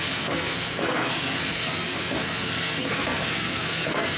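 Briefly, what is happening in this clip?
Sliced carrots and onion sizzling steadily in a stainless-steel skillet on high heat, with a wooden spatula knocking and scraping against the pan as the vegetables are tossed.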